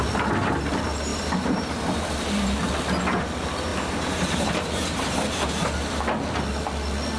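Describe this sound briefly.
SHANTUI SD13 crawler bulldozer pushing stone and dirt: a steady low diesel engine drone under load, with rattling steel tracks and occasional sharp clanks of rock against the blade.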